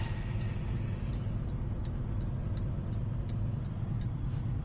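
Semi truck's diesel engine running steadily at low speed, heard from inside the Kenworth cab, with a faint regular ticking about two to three times a second.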